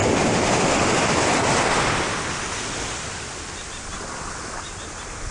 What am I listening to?
Soundscapes > Nature
250814 083954 PH Tingloy lagoon atmosphere binaural
Tingloy lagoon beach atmosphere (binaural, please use headset for 3D effects). I made this recording in the morning, at a small beach, near a place called The Lagoon by the inhabitants, on the western coast of Tingloy, a small island in Batangas Province, in the Philippines. One can hear gentle waves and wavelets lapping the shore, and some birds in the background. Recorded in August 2025 with a Zoom H5studio and Ohrwurm 3D binaural microphones. Fade in/out and high pass filter at 60Hz -6dB/oct applied in Audacity. (If you want to use this sound as a mono audio file, you may have to delete one channel to avoid phase issues).
ambience, atmosphere, island, sea, seaside, Tingloy